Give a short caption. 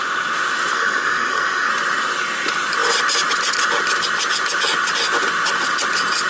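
Glue-stick residue being scrubbed and scraped off a 3D printer bed with a wet paper towel and a putty knife.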